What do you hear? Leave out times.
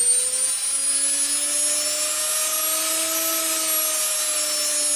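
Universal-type washing machine motor spinning very hard with no load.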